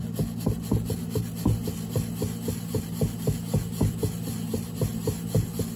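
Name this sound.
wire brush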